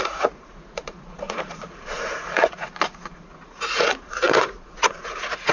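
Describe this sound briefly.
A fishing lure's hard plastic blister pack being worked open with a knife and handled: irregular crinkling, crackling and sharp plastic clicks.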